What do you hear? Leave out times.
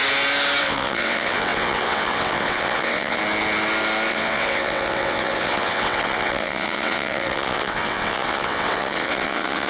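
Yamaha RX-King 135cc single-cylinder two-stroke engine running while the bike is ridden, its pitch rising as it revs up and falling back between gear changes, over a steady rush of noise.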